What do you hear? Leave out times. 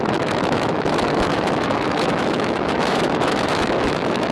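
Passenger train running at speed, heard at an open carriage window: a steady, loud rush of wind on the microphone mixed with wheel-on-rail noise.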